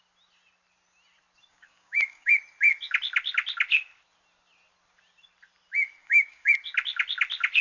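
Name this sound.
bird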